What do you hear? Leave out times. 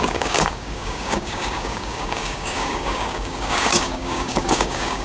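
A cardboard box being opened and handled: flaps and packaging scraping and rustling, with many short knocks and taps.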